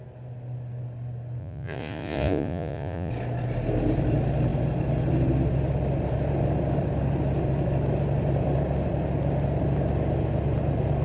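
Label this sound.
airboat engine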